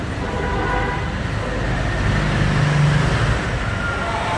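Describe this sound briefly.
Steady background traffic noise.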